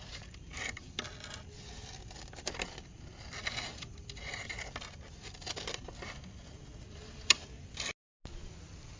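Cooking work: irregular scraping and rustling with light clicks. A sharp click comes near the end, and just after it the sound cuts out for a moment.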